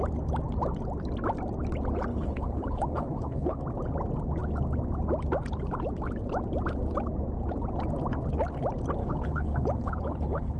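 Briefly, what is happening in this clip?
Underwater ambience: continuous bubbling and gurgling water over a low, steady rumble, muffled, with most of the sound in the low and middle range.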